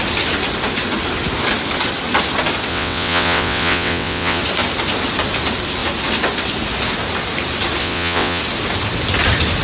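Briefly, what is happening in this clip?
Heavy thunderstorm rain pouring down, with many sharp drop impacts.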